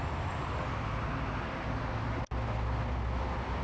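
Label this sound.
car door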